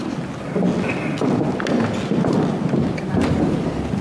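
Footsteps and shuffling on a hard floor as people walk about a meeting room, with irregular light knocks and clicks.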